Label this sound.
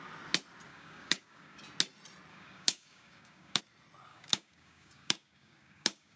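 hammer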